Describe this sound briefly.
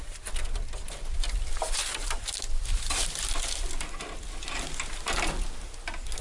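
Wind buffeting the microphone with a constant low rumble, over irregular rattles and scrapes of a thin plastic greenhouse panel being handled and pushed back into its aluminium frame.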